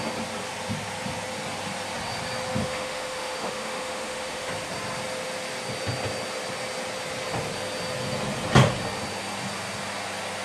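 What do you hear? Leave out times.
Canister vacuum cleaner running steadily with a steady hum as its floor nozzle is worked over the floor.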